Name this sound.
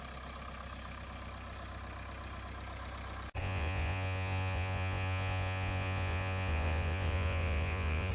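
diesel engine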